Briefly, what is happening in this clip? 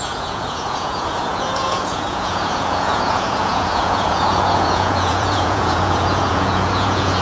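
Chickens clucking in the background.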